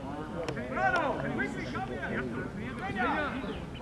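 Voices of several people talking and calling out, no clear words, with one short sharp click a little under a second in.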